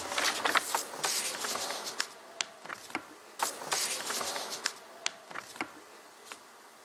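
Scattered sharp clicks and bursts of rustling over a steady hiss, dying away near the end.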